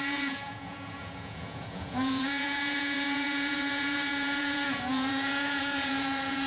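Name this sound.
steam whistle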